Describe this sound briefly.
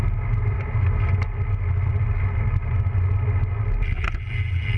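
Wind rushing over the camera microphone and bicycle tyres rumbling on asphalt during a fast road-bike descent: a loud, steady low rumble with scattered clicks. A higher hiss cuts in and out several times.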